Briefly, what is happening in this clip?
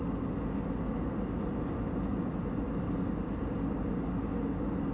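Steady cabin drone of an Airbus A320neo airliner in cruise, the engine and airflow noise heard from a window seat over the wing, with a steady low hum running through it. The engines are CFM LEAP-1A turbofans.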